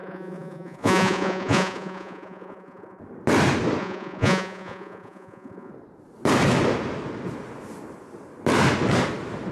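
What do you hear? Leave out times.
A 25-shot, 30 mm fireworks cake firing its shells.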